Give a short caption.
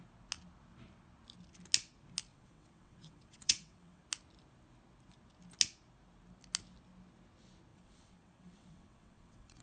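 A few soft rustles as organza ribbon is rolled.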